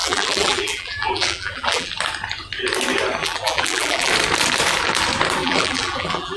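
Whole spices (shahi jeera, cloves, black peppercorns and cinnamon) crackling and sizzling in hot oil in a steel kadai. It is a faint, dense patter of small pops that thickens through the middle.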